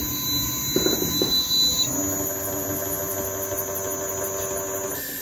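Stepper motors of a homemade egg-painting machine humming and whining as they step. The pitch switches to a new set of tones about two seconds in and again near the end. A brief knock about a second in.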